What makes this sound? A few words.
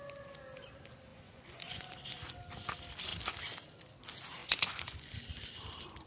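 rooster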